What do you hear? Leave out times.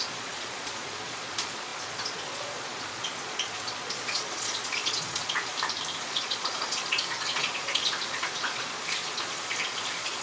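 Brinjal slices sizzling and crackling as they fry in hot oil in an aluminium wok.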